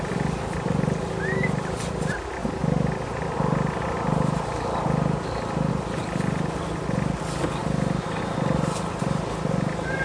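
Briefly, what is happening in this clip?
Snowshoe Siamese mother cat purring steadily, her purr pulsing evenly in and out, while she tends her newborn kittens.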